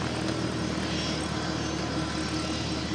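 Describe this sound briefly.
Airbus A330 jet airliner running on the ground, a steady drone with a constant hum through it.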